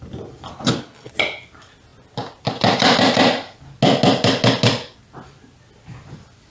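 Plastic hand-pump milk frother (whipped cream maker) being handled: a few clicks as the plunger lid is worked loose, then two quick runs of sharp plastic knocks, about six or seven a second, as the lid and plunger are knocked about around the jar.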